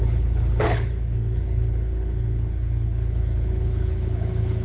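A steady low mechanical rumble with a constant hum, like a running engine or machine. A short rustling burst comes about a second in.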